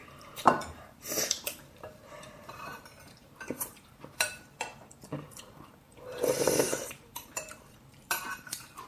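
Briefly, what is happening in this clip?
Metal spoons and chopsticks clinking and scraping against ceramic bowls of ramyeon broth in a string of sharp clicks.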